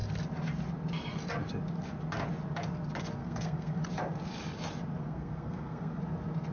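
Short scraping and rubbing strokes on torch-down roofing membrane, about one a second, over a steady low hum.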